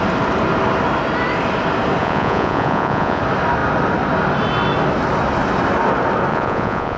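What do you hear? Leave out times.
Boeing 787-9's Rolls-Royce Trent 1000 turbofans on the runway.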